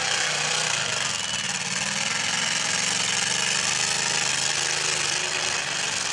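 Demolition derby car's engine running steadily over a constant rushing noise.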